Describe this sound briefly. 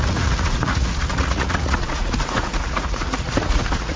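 Mountain bike being ridden fast down a rooty dirt trail. Wind rushes over the microphone with a heavy rumble, over tyre noise and a constant clatter and rattle of the bike over roots and bumps.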